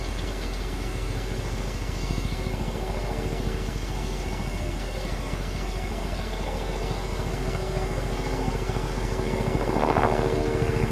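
Low engine drone with a fast, even pulsing throb, swelling louder about ten seconds in.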